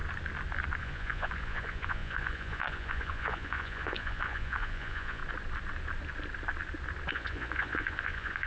Kuldīga, river Venta underwater
Hydrophone in river Venta